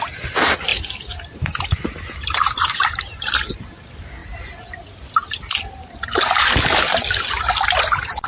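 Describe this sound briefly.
Shallow muddy water splashing and dripping as hands work in it, and dry straw rustling and crackling in irregular bursts as a bundle of it is handled and laid down.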